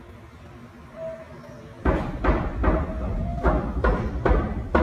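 Loud, repeated banging on a wooden door, about two or three blows a second, starting about one and a half seconds in.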